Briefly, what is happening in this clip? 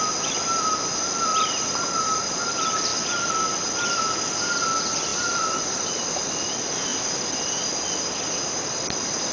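Steady high-pitched drone of a rainforest insect chorus.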